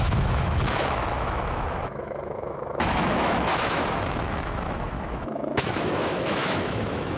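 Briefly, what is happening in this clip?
Explosive demolition charges detonating in rapid sequence around a reinforced-concrete cooling tower, a dense rattle of blasts like gunfire. The sound changes abruptly several times as it is heard from different positions.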